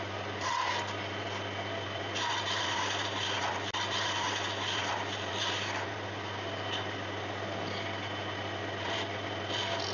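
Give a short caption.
Wood lathe running with a steady low hum while a hand-held chisel cuts into the spinning wooden spindle, giving several bursts of scraping as it shapes the rings.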